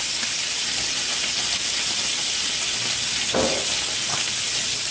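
Snapper fillets frying in butter with garlic and capers: a steady sizzle, with a brief knock about three and a half seconds in.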